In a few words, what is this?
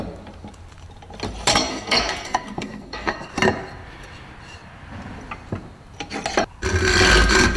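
hacksaw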